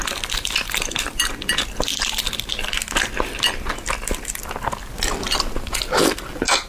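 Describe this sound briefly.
Close-miked eating of half-incubated chicken eggs (balut-style 活珠子): chewing and biting, with many small crackles and clicks as the eggshell is cracked and peeled by hand.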